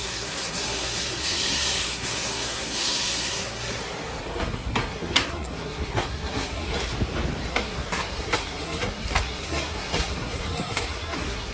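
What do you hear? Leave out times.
Passenger train running.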